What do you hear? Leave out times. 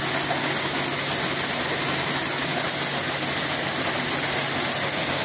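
Soybean seed-sorting machine running steadily: an even hiss of soybeans pouring and rattling through its chutes and sieves over a low motor hum.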